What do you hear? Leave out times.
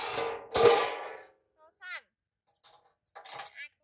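Water splashing in a stainless steel basin as a baby monkey is bathed, in two long bursts.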